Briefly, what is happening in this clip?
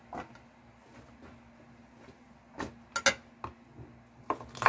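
Knife chopping yardlong beans on a wooden cutting board.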